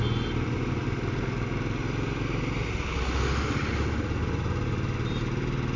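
Motorcycle engine running steadily while riding on a highway, heard from on the bike, with a steady rushing of wind and road noise.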